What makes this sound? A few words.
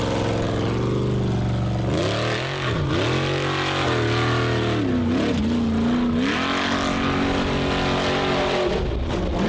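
race car engine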